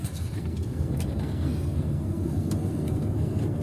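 Steady low rumble of a car driving, engine and tyre noise heard from inside the cabin, with a few faint clicks.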